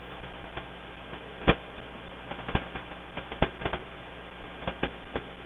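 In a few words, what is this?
bird pecking seeds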